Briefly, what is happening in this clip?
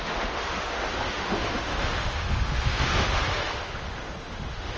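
Wind buffeting the microphone, with small waves washing against the reservoir shore.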